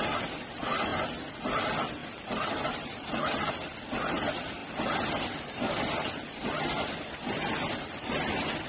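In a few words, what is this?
welding machine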